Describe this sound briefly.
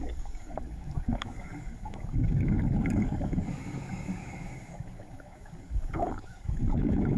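Scuba regulator breathing underwater.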